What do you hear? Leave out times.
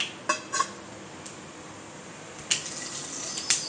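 Mustard seeds, urad dal and fennel seeds frying in hot oil in a kadai for tempering.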